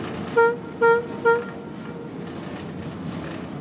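A ship's horn sounds three short, evenly spaced blasts about half a second apart, over a steady low rumble. Three short blasts is the harbour signal that a vessel is operating astern, that is, backing.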